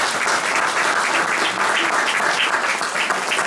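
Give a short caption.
Audience applauding: many hands clapping, loud and even throughout.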